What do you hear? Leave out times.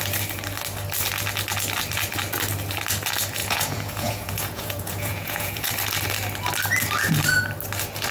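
Small foil sachet crinkling and crackling as it is handled and torn open, in a quick run of small crackles.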